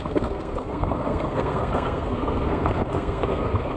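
Fat bike rolling fast over a dirt forest trail: steady tyre rumble and wind on the microphone, with scattered small knocks and rattles from the bike.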